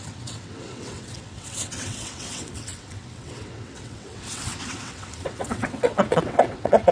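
Chickens clucking: a quick run of about a dozen short clucks starting about five and a half seconds in and lasting about two seconds.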